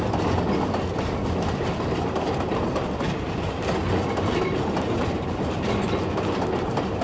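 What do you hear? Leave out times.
Steam train of the Bonhomie and Hattiesburg Southern Railway rolling past, its wheels clattering over the rail joints, steady and loud.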